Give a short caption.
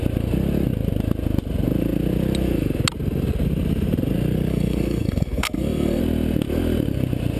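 KTM 530 XC-W dirt bike's single-cylinder four-stroke engine running under load, its revs rising and falling over and over as the throttle is worked. A few sharp knocks cut through it.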